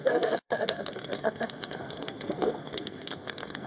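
Wooden pallets burning in a bonfire, crackling with frequent sharp pops. A low, wavering call or voice is heard in the first second or so.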